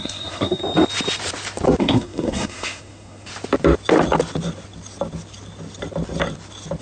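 Small padauk wood blocks being set down and nudged into a row on a workbench: scattered light knocks and wood rubbing on wood, loudest about four seconds in.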